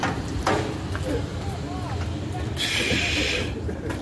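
A short hissing noise lasting about a second, starting near three seconds in, over a constant low street rumble, with a couple of sharp clicks early on and faint voices.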